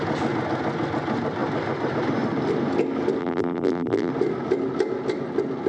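Hydraulic broaching press running with a steady hum as its ram pushes a serrated spline broach down through a steel sprocket blank. From about halfway, regular clicks come about three a second as the broach cuts.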